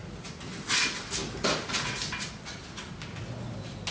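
A flat rope fastener being worked by hand around a metal rack pole: a few separate clicks and short scrapes from the strap and buckle against the tube, the sharpest click about one and a half seconds in.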